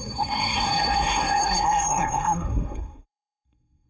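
Freight train of open wagons rolling past, its wheels squealing with high steady tones over the rumble of the wagons. The sound cuts off suddenly about three seconds in.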